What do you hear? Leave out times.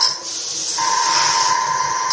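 Airbrush spraying lacquer paint at about 20 PSI.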